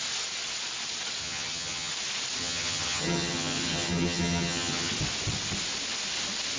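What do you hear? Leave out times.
Heavy rain and hail pouring down in a steady hiss during a thunderstorm.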